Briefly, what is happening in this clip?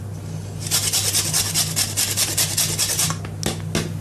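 Lemon being zested on a flat rasp grater.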